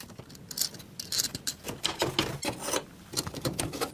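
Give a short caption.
Workshop handling sounds: a long run of small clicks, taps and light metallic clatter, like tools and car parts being picked up and set down.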